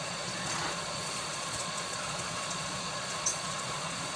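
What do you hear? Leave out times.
HIKO 858D hot-air rework gun blowing steadily onto a circuit board to melt the solder and free a component: an even rush of air with a faint steady whine from its fan. A few small clicks of metal tweezers at the board.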